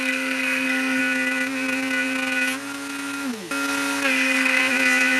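Electric wood router in a router table running with a steady high whine. Its pitch sags for about a second a little past halfway, as if the motor takes load from the cut, then picks back up.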